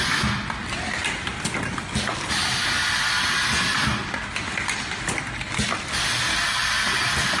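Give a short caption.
Automatic carton packing machine running, with rapid irregular clicking and clattering from its moving parts.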